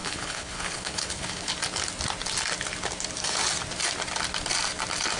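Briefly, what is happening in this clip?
Plastic wrapper of a trading card pack being crinkled and torn open by hand.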